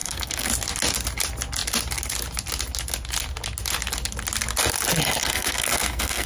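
Packaging of a new phone case crinkling and rustling as it is opened by hand, with many sharp crackles and a louder, denser rustle about four and a half seconds in.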